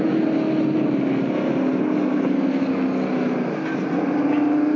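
A pack of V8 muscle race cars running past together, their engines blending into one steady drone. The pitch falls slightly, dips about four seconds in, then rises again near the end.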